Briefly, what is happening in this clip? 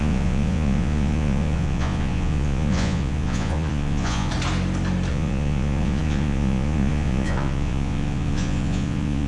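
Skid steer's diesel engine running steadily, its speed shifting a few times.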